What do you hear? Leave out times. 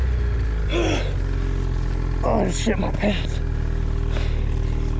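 Ski-Doo Summit 850 mountain snowmobile's two-stroke engine revved in repeated throttle bursts while pushing through deep powder, its pitch climbing quickly and falling away again.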